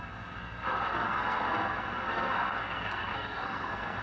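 Zenith G500 Trans-Oceanic tube shortwave radio hissing with static through its speaker as the dial is tuned, over a steady low hum; the static jumps louder about a second in. It has no antenna connected, so it picks up only static.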